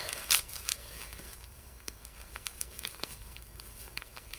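Tissue paper crinkling and rustling as it is unwrapped by hand from a small doll part, loudest in a crinkle about half a second in, then faint scattered rustles.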